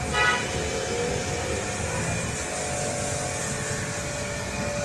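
Clif Max domestic pressure washer running: a steady electric motor and pump hum with the high hiss of the water jet. A short pitched tone sounds about half a second in.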